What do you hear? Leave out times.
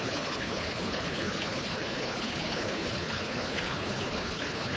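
Steady gentle rain falling, an even wash of rain noise that holds unchanged throughout.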